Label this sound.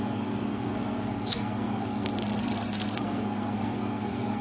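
burning glue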